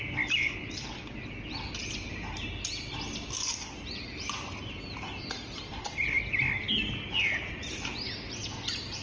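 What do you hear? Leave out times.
Crisp crunching and chewing of sour Indian mango slices, many small clicks.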